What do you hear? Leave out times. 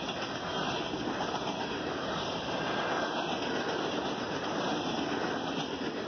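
Freight cars of a passing train rolling by on steel wheels: a steady noise of wheels on rail, with faint clicks as the wheels pass over the rail joints.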